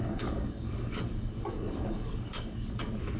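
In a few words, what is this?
brazing torch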